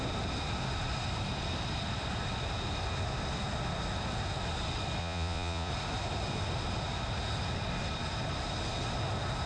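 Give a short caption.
F-35B's Pratt & Whitney F135 jet engine idling on deck: a steady high whine of several even tones over a deep rumble and rushing noise, unchanging throughout.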